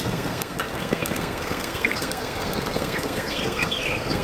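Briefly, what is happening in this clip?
Wood fire burning on a titanium campfire grill, crackling and popping with a steady hiss of flame. Birds chirp in short calls over it.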